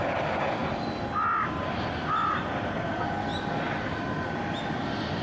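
A crow cawing twice, about a second apart, against a faint steady background hum.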